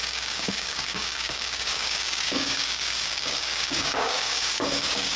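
Tofu scramble with vegetables sizzling in a frying pan as fresh spinach is tipped in and stirred through with a wooden spatula. A steady sizzle, with about six sharp knocks from the stirring.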